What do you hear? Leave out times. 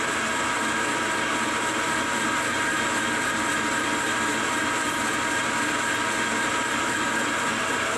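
Enco metal lathe taking a heavy dry roughing cut on a cast aluminium ingot with a carbide tool: a steady mechanical whine over the even hiss of the cut.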